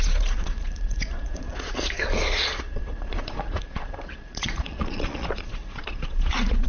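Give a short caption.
Close-miked eating of dal and rice by hand: fingers squishing and mixing the wet rice and dal, with chewing and mouth smacks in a dense, irregular patter.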